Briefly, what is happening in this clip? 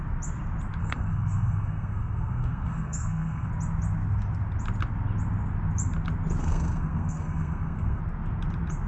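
Small songbirds at a feeder chirping over and over in short, high notes, with a few sharp clicks and taps.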